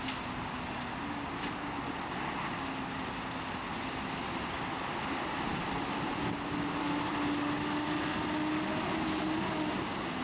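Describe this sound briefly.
A large vehicle running close by in a city street.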